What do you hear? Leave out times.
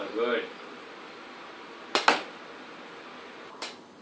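Badminton racket striking a shuttlecock: a handful of sharp, light hits.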